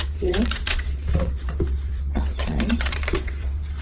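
A kitchen knife cutting pears in half, heard as a scatter of light clicks and taps as the blade goes through the fruit and meets the plate. A few soft, short voice sounds come between them.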